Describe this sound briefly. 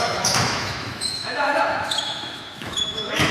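A basketball being dribbled on a hardwood gym floor during play, with short high squeaks of sneakers on the court and players' voices, all echoing in the hall.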